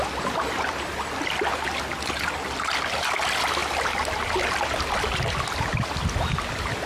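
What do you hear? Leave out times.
Water splashing and sloshing as a man wades and works his arms and a fishing net through shallow river water.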